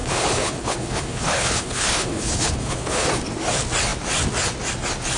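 Chip brush stroking dark glaze across a painted portrait board: a faint, quick run of back-and-forth brushing strokes, several a second, with a soft knock near the end.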